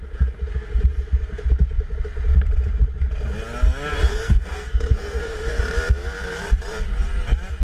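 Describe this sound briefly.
65cc two-stroke dirt bike engine revving up and down continuously while riding a bumpy woods trail, with frequent clattering knocks and a heavy low rumble on the helmet-mounted microphone.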